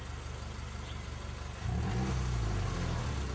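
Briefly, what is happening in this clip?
Subaru Impreza 2.5RS flat-four engine heard through a 2005 STi factory axle-back muffler and Strömung midpipe with welded resonator.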